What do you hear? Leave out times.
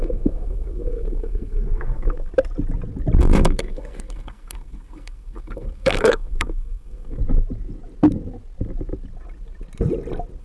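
Muffled underwater sound heard through a submerged camera: a steady low rumble of moving water, broken by several sharp knocks.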